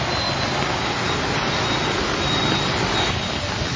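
Heavy rain and a vehicle driving through water on a flooded road close by, making a steady wash of noise.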